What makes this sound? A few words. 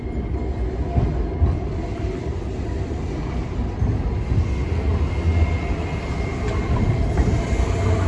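tram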